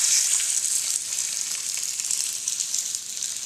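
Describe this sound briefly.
Veal shanks searing in hot oil in an enamelled pot.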